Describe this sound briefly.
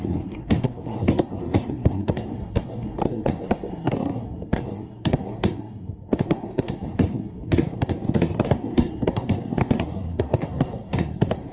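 Many fireworks exploding in rapid succession, a dense run of bangs and crackles.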